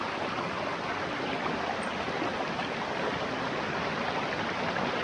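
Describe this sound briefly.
Shallow stream running steadily over rocks.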